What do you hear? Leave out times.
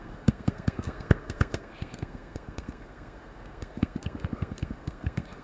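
Computer keyboard being typed: faint quick runs of key clicks, three runs with pauses between them.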